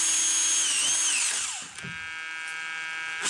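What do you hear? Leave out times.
Power drill boring pilot holes into wood. The motor whines at full speed in two long stretches, its pitch dipping briefly as the bit bites. Between them it runs at a lower, quieter, steady hum.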